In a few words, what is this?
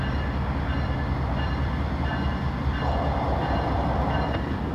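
train horn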